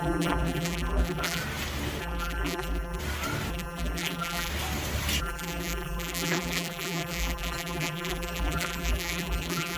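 Storm of heavy rain and hail pouring down: a dense steady hiss over a steady low rumble, with scattered sharp hits from about five seconds in.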